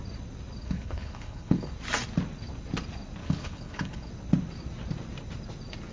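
Soft footsteps and light knocks, about two a second and irregular, with one longer rustle about two seconds in, over a steady background of crickets chirping.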